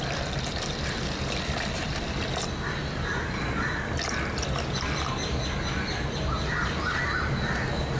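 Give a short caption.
Muddy water trickling as it is poured slowly off settled red clay slurry from one plastic tub into another, decanting the clear water from the mud.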